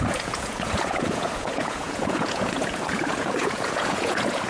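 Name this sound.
river water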